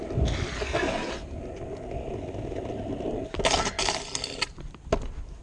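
Rubbing, clatter and sharp knocks from a stunt scooter and its handlebar-mounted GoPro being handled and ridden, with a burst of rustling about half a second in and a cluster of knocks around three and a half seconds in.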